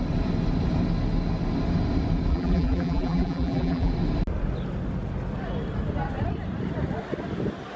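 Steady cabin noise of an airliner in flight, with a faint steady whine over it. About four and a half seconds in it cuts off abruptly, giving way to quieter background noise with faint voices.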